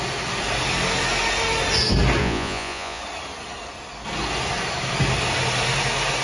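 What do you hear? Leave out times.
Corded electric drill boring the screw holes for a casement lock in a door frame, run in bursts.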